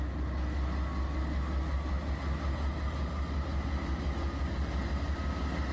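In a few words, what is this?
freight train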